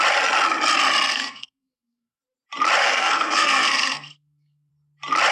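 Lion roaring, three roars of about a second and a half each, with short silences between them; the last is cut off near the end.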